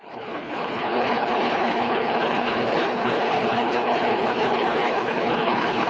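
Blower of a dryer-vent test rig running steadily, air rushing out of a bare metal duct pipe before the roof vent hood is fitted: an even whoosh with a faint low hum, cutting in just after the start.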